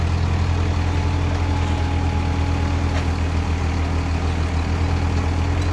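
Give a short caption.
Flatbed truck's engine idling steadily with a low, even rumble.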